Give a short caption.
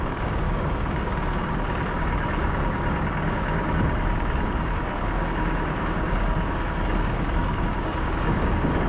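Dacia Duster 4x4's engine running steadily, with a continuous rumble and a thin high whine through it.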